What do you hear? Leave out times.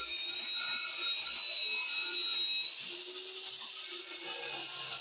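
Angle grinder with a wire wheel brush whining at full speed.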